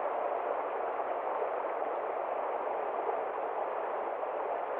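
Fast-flowing river water rushing steadily over rocks.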